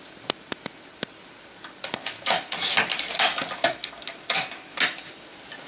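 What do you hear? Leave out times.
Sharp metal clicks and clacks of a semi-automatic cigarette-rolling machine being worked by hand, its lever and slide snapping as a tube is filled.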